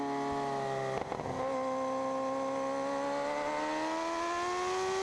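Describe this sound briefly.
1000 cc superbike engine at race pace, heard from on board.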